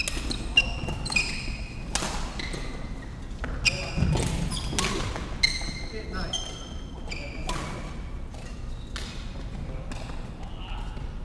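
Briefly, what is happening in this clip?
Badminton rally: sharp racket strikes on the shuttlecock at irregular intervals and short high squeaks of court shoes on the wooden floor, with a low steady hum underneath.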